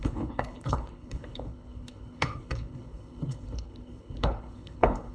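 Wooden spoon stirring beef chunks and cream in a stainless steel pot: irregular knocks and scrapes of the spoon against the pot with wet squelching, the loudest knocks near the end.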